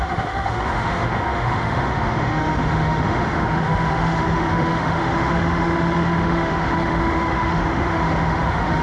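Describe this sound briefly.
Fire truck's diesel engine idling in its bay, a steady low hum with a few sharp knocks.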